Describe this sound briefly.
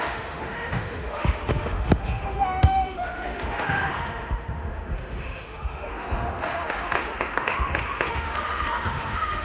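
Basketball being dribbled on a hardwood gym floor, with a string of short bounces, amid voices of players and spectators calling out in an echoing gymnasium.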